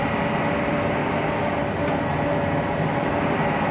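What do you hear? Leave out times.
Cabin noise of a Hino AK8 intercity bus under way on a wet road: a steady drone from its turbo-diesel engine with tyre hiss, and a thin steady whine above it.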